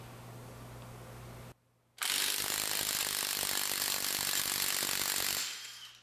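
Milwaukee M18 half-inch mid-torque impact wrench hammering rapidly for about three and a half seconds, driving through a half-inch to 3/8 drive impact adapter, then fading out. The run ends with the adapter breaking at about 258 ft-lb.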